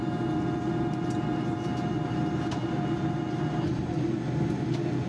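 General Electric GEnx-1B turbofan of a Boeing 787-9 running at idle, heard from inside the cabin beside the engine: a steady hum under a whine of several high tones, which fade out about four seconds in.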